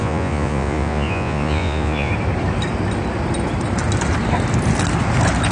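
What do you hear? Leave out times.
Steady outdoor background noise on a lawn.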